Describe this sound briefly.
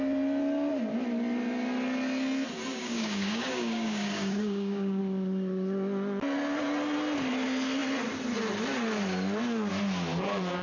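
Race car engines revving hard through the gears in several separate runs.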